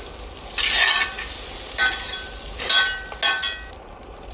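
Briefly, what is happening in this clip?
Pike fillets sizzling in butter in a cast iron pan, with a steady frying hiss and frequent sharp scrapes and taps of a metal utensil against the pan as the fish is moved around.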